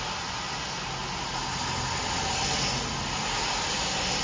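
Cars passing on a rain-wet road: a steady hiss of tyres on water that swells about two seconds in as a car goes by.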